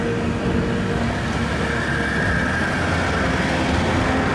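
A Jeep Wrangler driving slowly along a dirt track toward the listener, engine running and tyres crunching over the ground, growing louder as it comes close.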